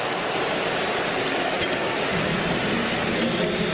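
Ballpark crowd noise: a steady wash of many voices in the stands just after a strikeout, a little fuller from about two seconds in.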